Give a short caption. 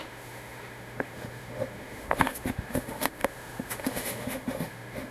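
Small steel ball bearings dropping and clattering on plastic spoon rests and into clear plastic boxes.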